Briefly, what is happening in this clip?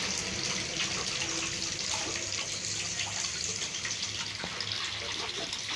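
Water splashing and sloshing in a large aluminium basin as a toddler slaps and swishes his hands in it.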